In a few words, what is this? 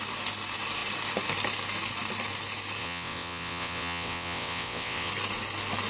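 frying food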